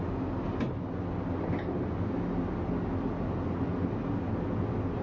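Steady running rumble and hum inside the cabin of a driverless, rubber-tyred, cable-hauled people-mover train in motion, with a couple of light knocks about a half and one and a half seconds in.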